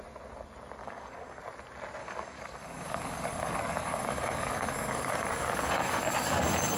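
Ford F-150 pickup towing a large box trailer, approaching on a gravel road: its engine running and its tyres crackling over the gravel, getting louder from about two and a half seconds in as it draws close.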